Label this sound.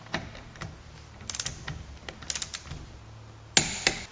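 torque wrench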